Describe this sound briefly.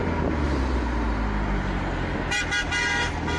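Ferrari Mondial 3.2's V8 through a custom exhaust, heard from inside the cabin, its revs falling steadily as the car slows.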